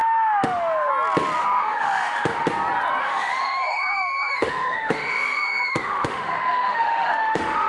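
Fireworks display: about nine sharp bangs of shells bursting overhead, spaced irregularly, over the continuous calls and shouts of a crowd of spectators.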